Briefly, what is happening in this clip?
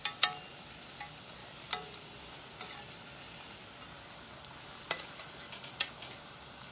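Green plantain cups frying in oil in a pan, a faint steady sizzle, with a metal slotted spoon clinking sharply against the pan about a dozen times at irregular intervals as they are turned.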